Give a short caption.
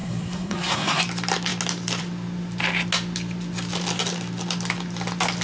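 Scattered crinkling rustles and light clicks from beaded bracelets being handled.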